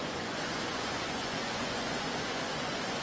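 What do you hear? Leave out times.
Heavy rain falling steadily on a corrugated metal roof and the yard around it: an even, unbroken rush of noise.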